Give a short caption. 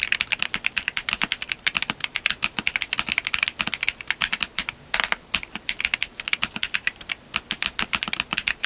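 Continuous fast typing on a stock, unmodified Monsgeek M1W mechanical keyboard fitted with Akko Piano V3 Pro switches and PBT OEM-profile keycaps.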